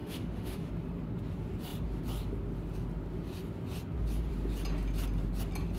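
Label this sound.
grooming rake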